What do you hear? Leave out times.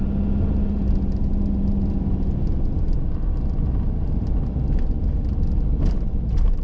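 Camper van driving: a steady engine and road rumble with no clear breaks.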